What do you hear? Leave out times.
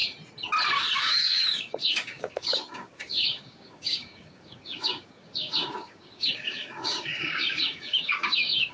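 Young chickens peeping and chirping on the roost.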